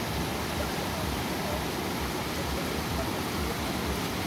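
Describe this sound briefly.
Shallow rocky creek rushing steadily over stones and small riffles: a continuous, even wash of flowing water.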